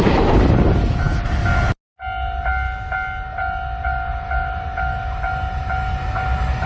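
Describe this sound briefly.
A freight train of container wagons passing close by, wheels clattering rhythmically over the rail joints.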